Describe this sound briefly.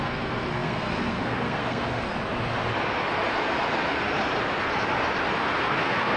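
Jet engine noise from a departing Airbus A330-300 climbing away.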